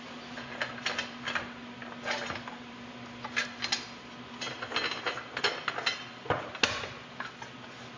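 Metallic clicks, clinks and knocks of a steel three-knife trimmer blade being handled with its bolt-on lifting handles and orange blade guard during a knife change, the loudest two knocks about six and a half seconds in, over a steady low hum.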